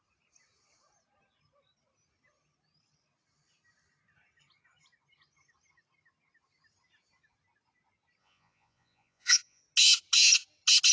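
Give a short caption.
Black francolin calling.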